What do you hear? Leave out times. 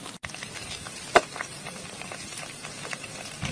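Battered chicken legs deep-frying in a wok of hot oil, sizzling and crackling, with small clicks of metal tongs as the pieces are lifted out.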